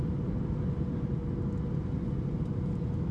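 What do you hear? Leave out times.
Cabin noise inside a Boeing 737 MAX 8 on final approach with its flaps extended: a steady low rumble of airflow and engines.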